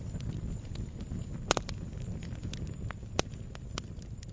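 Fire crackling: irregular sharp pops and snaps over a low, steady rumble, with two louder pops a little under two seconds in and about three and a half seconds in.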